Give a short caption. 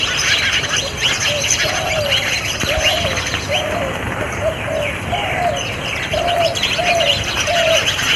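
Evening chorus of many birds chirping densely and continuously, roosting birds in a palm tree.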